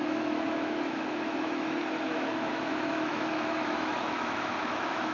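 Kawasaki H2 SX's supercharged inline-four engine idling steadily.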